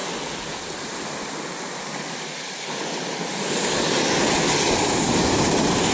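Small waves breaking on the beach: one wash swells to its loudest about five seconds in, then falls back.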